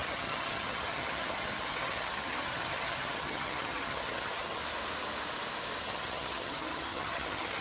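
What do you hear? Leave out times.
A steady rushing noise.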